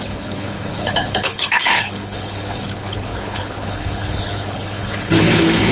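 A metal spoon clinking against a ceramic soup bowl, a quick run of clinks about half a second in. Under it a steady engine-like hum that gets suddenly louder near the end.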